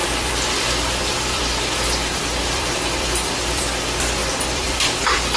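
Coconut milk pouring from a can into a pot of simmering fish curry: a soft, steady liquid sound, with a few sharp clicks about four and a half seconds in.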